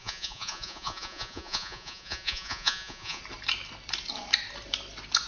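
Close-miked chewing of braised abalone: sharp, wet mouth clicks and smacks, about three a second.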